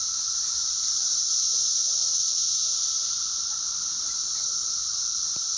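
A dense chorus of Brood X periodical cicadas, painfully loud: a shrill, steady drone with a lower steady tone beneath it, swelling slightly about one and a half seconds in.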